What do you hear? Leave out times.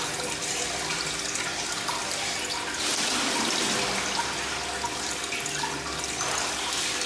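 Aquarium water bubbling and trickling from the aeration and filter over a faint steady hum.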